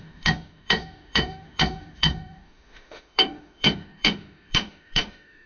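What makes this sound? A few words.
brake drum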